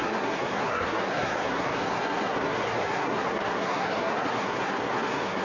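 White water of a mountain river cascading over boulders, a steady rushing noise.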